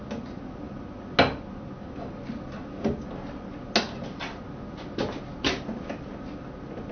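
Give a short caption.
Irregular knocks and clatter as a wooden stick levers a new rubber tire onto a small metal band saw wheel lying on a wooden workbench.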